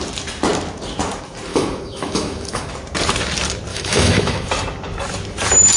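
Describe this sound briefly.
Footsteps walking at a steady pace on a stone floor.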